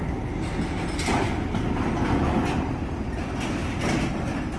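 Large coach bus rolling slowly onto a ferry's steel ramp: a steady low diesel rumble with several irregular metallic clanks as its wheels cross the steel plates and joints.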